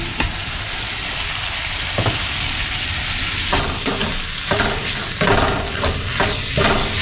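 Breakfast sausage, diced potatoes and peppers sizzling in a cast-iron skillet while a wooden spatula stirs and scrapes the pan. The scraping strokes come irregularly over a steady hiss, more often in the second half.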